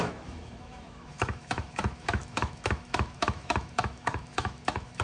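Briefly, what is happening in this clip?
A small wire whisk beats egg yolk for egg wash in a stainless steel cup.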